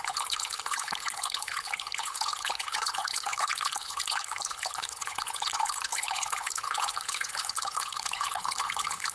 Differdange, Luxembourg - Waterstream
A small waterstream in an underground mine tunnel.